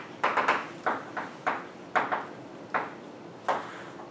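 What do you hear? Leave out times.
Chalk writing on a blackboard: quick taps and short scratching strokes in clusters.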